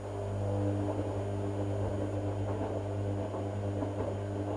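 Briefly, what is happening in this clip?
Hotpoint Ultima WM72/76 washing machine's motor turning the drum for a wash tumble.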